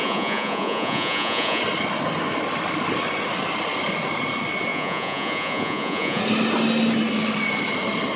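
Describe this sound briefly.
Crawler excavators running under load on steep dirt slopes, engine and hydraulics working steadily with track noise.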